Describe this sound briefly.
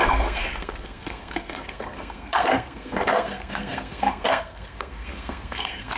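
Several people sucking juice hard through drinking straws: a string of short, noisy slurps in irregular bursts.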